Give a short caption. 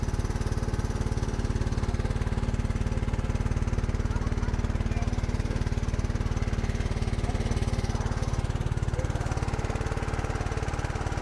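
Stern-mounted single-cylinder diesel engine driving a long-tail boat propeller, running steadily with a fast, even chugging beat.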